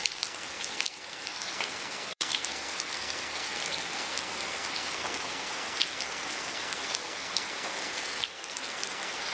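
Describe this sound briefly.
Steady rain falling, an even hiss dotted with many sharp, close drop hits.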